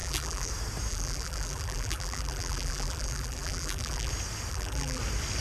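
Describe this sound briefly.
Crickets or similar insects chirping steadily in a high, even chorus, over a steady low rumble.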